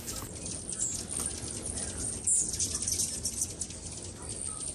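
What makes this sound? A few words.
fountain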